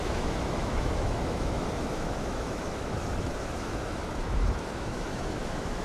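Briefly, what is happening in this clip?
Ocean surf breaking and washing up the sand around the angler's feet.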